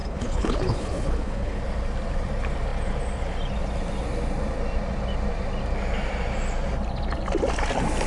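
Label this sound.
water splash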